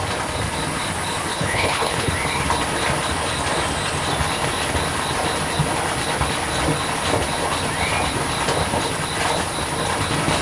中路坑生態園區, 埔里鎮桃米里 - Next to the pool
Next to the pool, Bird calls
Zoom H2n MS+XY
Nantou County, Taiwan, 10 June 2015, 06:51